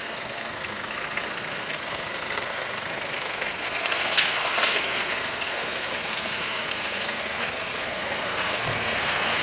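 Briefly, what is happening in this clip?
Land Rover Discovery engine running as it drives through deep, water-filled muddy ruts, with water splashing loudly.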